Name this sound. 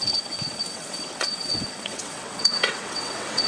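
bell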